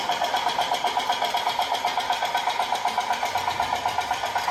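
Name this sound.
RC tractor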